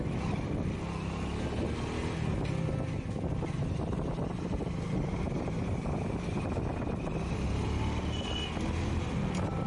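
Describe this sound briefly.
Motor vehicle engine and road noise while riding, with wind buffeting the microphone; the engine pitch shifts up and down with speed.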